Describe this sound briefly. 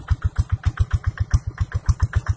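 Single-cylinder diesel engine of a two-wheel hand tractor chugging steadily while pulling a plough through dry soil, a rapid even train of exhaust beats.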